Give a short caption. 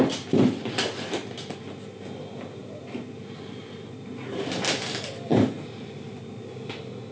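Plastic plant pots knocking against a tabletop while compost is filled and firmed around a tomato seedling.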